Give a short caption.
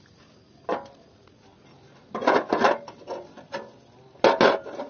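Steel clattering and knocking on a steel work table as a thin-walled steel pipe and a flat steel bar are handled and laid against each other.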